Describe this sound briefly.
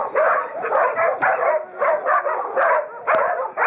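Many dogs barking at once: a dense, unbroken chorus of overlapping barks and yelps from a pack of kennelled dogs.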